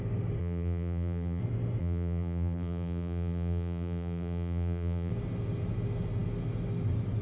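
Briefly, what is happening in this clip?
Farm tractor engine running steadily while pulling a round baler in the hay field.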